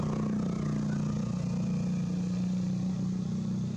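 An engine running steadily, a constant low drone.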